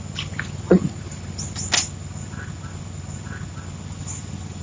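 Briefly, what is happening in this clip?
A few short sharp knocks and clicks of fishing gear being handled in a kayak.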